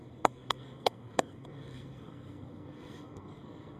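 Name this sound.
hand claps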